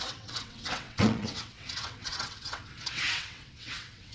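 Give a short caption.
Puppies licking and lapping yogurt out of thin plastic cups.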